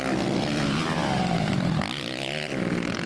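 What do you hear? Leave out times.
Racing quad bike engines revving, their pitch rising and falling again and again with throttle and gear changes as they work around a dirt track.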